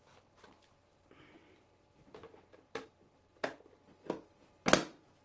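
Hard plastic clicks and knocks from handling a small robot vacuum and its clear plastic dust bin: a few sharp taps in the second half, the loudest a little after four and a half seconds in, as the robot is lifted and turned over.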